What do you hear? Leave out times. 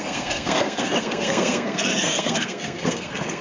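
Radio-controlled monster trucks racing side by side, their motors whining and tyres scrabbling on the pavement.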